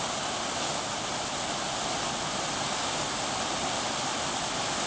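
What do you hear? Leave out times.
Water gushing out of a culvert pipe and tumbling over rocks into a creek: a loud, steady rush of white water.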